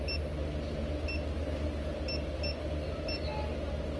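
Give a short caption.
Xiaomi Mi electric scooter beeping.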